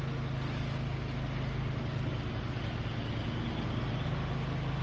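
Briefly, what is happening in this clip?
A steady low mechanical hum, like a motor running, with an even noise above it.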